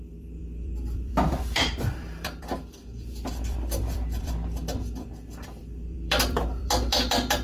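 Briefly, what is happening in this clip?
Metal hand tools clinking against the truck's underside while parts are being taken off.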